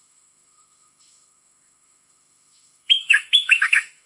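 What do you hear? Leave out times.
Bulbul calling.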